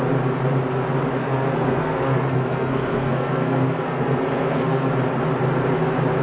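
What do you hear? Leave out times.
Steady hum of a paint booth's ventilation fan.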